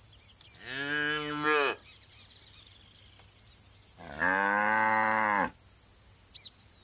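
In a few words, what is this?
cow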